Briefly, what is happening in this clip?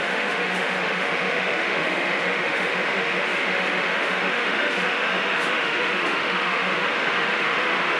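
Jet engines of a taxiing airliner.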